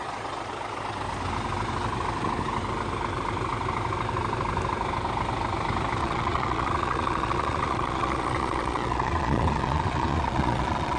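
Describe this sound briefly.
Scania P410 truck's 13-litre inline-six diesel idling steadily.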